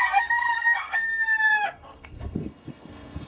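Rooster crowing once, a single cock-a-doodle-doo of about two seconds that starts just after the beginning and ends on a long held note.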